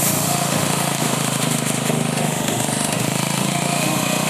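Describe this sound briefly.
A custom mini bobber pocket bike's small engine running steadily while the bike is ridden.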